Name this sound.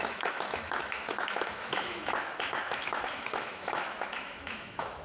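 table tennis ball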